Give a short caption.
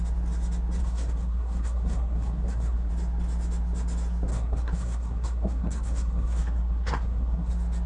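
Marker pen writing on a large paper chart on a wall: a quick, uneven run of short scratchy strokes as words are written. A steady low hum runs underneath.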